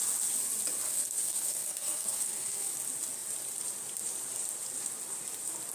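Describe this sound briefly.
Sliced onions and spice paste sizzling in hot oil in a wok, with a wooden spatula stirring through it.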